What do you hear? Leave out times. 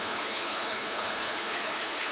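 Steady whirring hum of cooling fans on a test bench.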